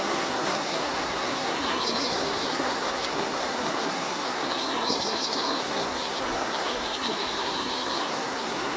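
Steady rush of a river, with a bird singing rapid, chattering runs of high notes in several bursts from about half a second in until near the end.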